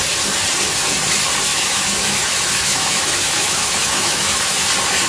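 Steady rush of running water in a fish pond, an even hiss with no change.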